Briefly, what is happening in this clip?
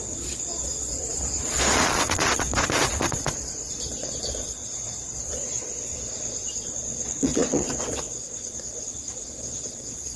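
Crickets chirping in a steady high trill.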